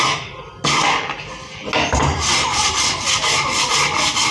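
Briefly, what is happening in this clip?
Wood being hand-sanded: quick back-and-forth scratchy rubbing strokes of abrasive on pine, in several bouts with short pauses between them.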